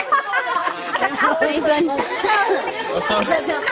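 Several people talking and calling out over one another: lively group chatter, with a few faint sharp clicks.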